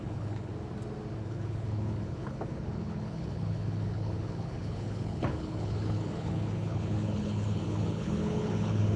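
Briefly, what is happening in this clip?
An engine idling steadily, a low drone that swells and eases, with a few sharp clicks.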